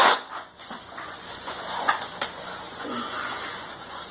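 A nylon plate carrier with knife sheaths on it being taken off: a short burst of rough noise at the start, then fabric rustling with a few light knocks of gear.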